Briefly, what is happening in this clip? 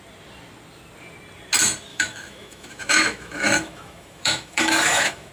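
A steel spoon scraping and clinking against a metal pot as milk is stirred while it curdles for paneer, in a string of sharp, irregular scrapes.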